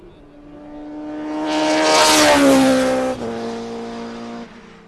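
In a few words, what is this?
race car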